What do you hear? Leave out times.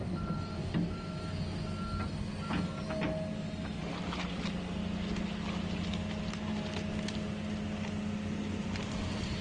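Hydraulic excavator's diesel engine running steadily under load.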